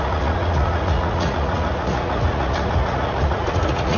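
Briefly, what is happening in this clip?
Combine harvester's diesel engine running steadily, a deep constant hum.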